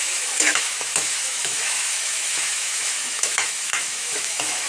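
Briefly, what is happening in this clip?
Diced pork sautéing with garlic and onion, sizzling steadily in a pan while a spatula stirs it, scraping and knocking against the pan.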